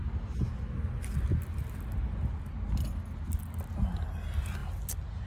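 Wind rumbling on a phone microphone, with a few light clicks and clinks of handling as the phone is moved and set down.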